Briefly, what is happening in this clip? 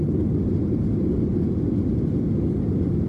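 Steady low roar inside the cabin of a Boeing 737-800 climbing after takeoff: its CFM56-7B engines and the airflow past the fuselage, heard from a window seat.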